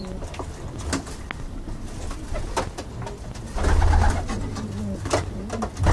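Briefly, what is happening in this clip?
Domestic pigeons cooing in a loft, with wing flaps and rustling as a bird takes off and lands.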